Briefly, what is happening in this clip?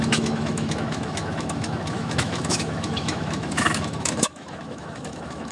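Antique single-cylinder stationary gas engine with twin flywheels running, a steady low chuffing hum broken by sharp pops at uneven intervals.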